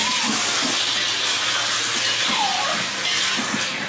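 Chicken pieces and onion sizzling steadily in a hot wok on a gas stove as they are stirred with a metal spatula, the chicken searing until it turns white.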